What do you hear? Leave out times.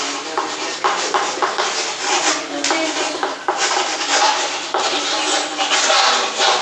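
Chalk tapping and scraping on a chalkboard as words are written by hand: a run of irregular short strokes and taps.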